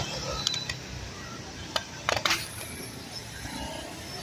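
Street traffic with motorcycles passing over a steady low engine rumble. A few sharp clicks come near the start, and a brief clatter about two seconds in.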